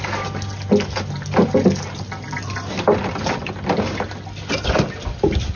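Water running into a metal basin of grated coconut, then hands squeezing and kneading the wet coconut, with irregular wet squelches and splashes. This is the pressing of grated coconut to extract coconut milk.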